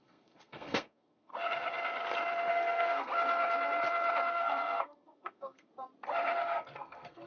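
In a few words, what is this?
cutting machine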